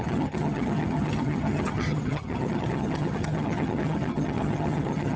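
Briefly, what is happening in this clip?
Vintage horizontal single-cylinder stationary engine running steadily, its flywheel turning and a flat belt driving off the pulley.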